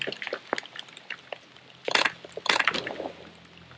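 Rain spattering on the helmet camera's microphone: irregular ticks and crackles, with two louder hissing bursts about two seconds in, over a faint steady low hum.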